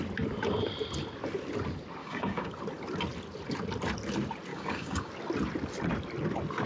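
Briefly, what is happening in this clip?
Small fishing boat on a river: scattered knocks and clicks over water and wind noise.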